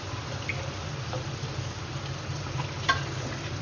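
A metal spatula clinking and scraping a few times against a steel cooking pot while thick meat curry is lifted out into a serving bowl, over a steady low hum.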